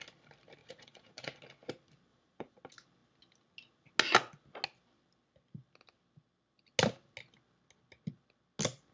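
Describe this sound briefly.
Small screwdriver working the screws out of a Seagate ST410800N hard drive's metal cover: irregular light clicks and scrapes of the bit in the screw heads.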